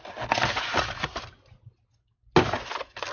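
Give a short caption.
Crackling and clicking of packaging being handled: the Intel Core i5-9500 processor's cardboard box is snipped open with small scissors and taken apart, and the CPU's plastic clamshell tray crackles as it is handled. The sound breaks off to silence abruptly a few times.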